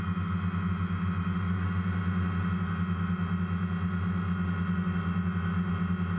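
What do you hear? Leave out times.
Quadcopter drone's electric motors and propellers humming steadily, heard from the camera mounted on the drone: a steady many-toned whine with a fast, even flutter.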